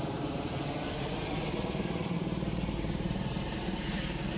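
Rescue helicopter circling overhead: a steady, rapid beat of the rotor blades over the engine's drone.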